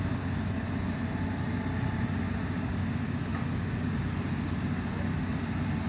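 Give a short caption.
Diesel engine of a tracked excavator carrying a hydraulic breaker, running steadily.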